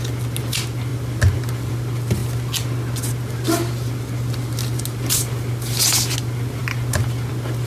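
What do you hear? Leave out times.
Clear acrylic stamp block being tapped on an ink pad and pressed onto paper on a cutting mat: scattered light clicks and taps.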